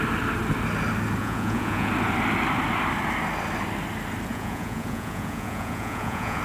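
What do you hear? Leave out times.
Helicopter with a shrouded fenestron tail rotor climbing away after take-off: a steady rotor and turbine sound that slowly drops in pitch and fades as it flies off.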